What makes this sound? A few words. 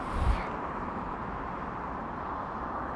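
car engine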